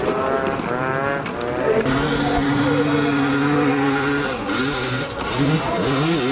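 Dirt bike engine revving hard on a steep hill climb, its pitch rising and falling at first, then holding a steady high note from about two seconds in, then wavering up and down again as the rider works the throttle.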